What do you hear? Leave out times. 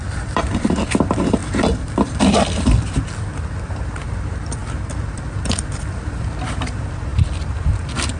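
Small hard parts of a toy model car handled and worked by hand: irregular clicks, clinks and short scrapes, over a steady low hum.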